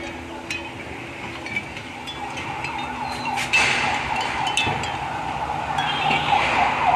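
Seashell wind chime clinking in the breeze: scattered light, high-pitched clinks with a brief ring, one a little louder near the middle.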